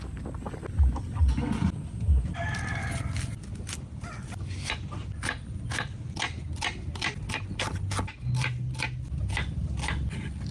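A chef's knife chopping a red onion on a thick wooden chopping board: about a dozen sharp knocks, roughly two a second, starting about five seconds in. Earlier, about three seconds in, a rooster crows once in the background.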